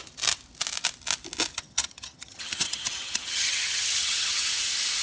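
Hand-held fireworks: a sparkler crackling with quick, irregular pops, then from about halfway a steady hiss as a newly lit firework starts spraying sparks.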